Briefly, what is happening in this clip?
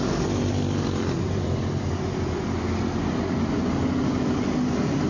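A field of quarter midget race cars with Briggs & Stratton Animal single-cylinder engines running together in a pack, a steady buzz of many small engines that swells and eases a little as the pack circles the track.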